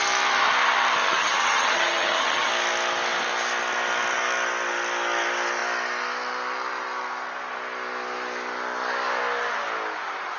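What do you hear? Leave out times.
Radio-controlled model plane's engine running steadily as the plane takes off from snow and climbs away, growing fainter with distance.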